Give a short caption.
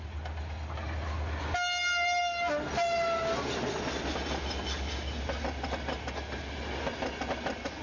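Diesel-hauled passenger train passing close: the locomotive sounds one long horn blast of several tones whose pitch drops as it goes by, with an engine rumble underneath. The coaches' wheels clatter over the rail joints as they pass.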